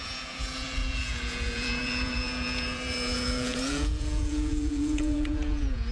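E-flite Ultimate 3D electric RC biplane's brushless motor and propeller humming in flight at a steady pitch, which rises about four seconds in as the throttle comes up and dips briefly near the end. A low rumble of wind on the microphone runs underneath.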